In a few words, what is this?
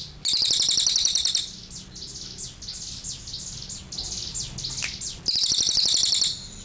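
crested jay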